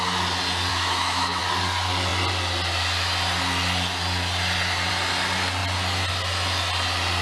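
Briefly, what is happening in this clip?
Harbor Freight dual-action polisher running at speed 5, its motor giving a steady low hum as the foam pad works the paint.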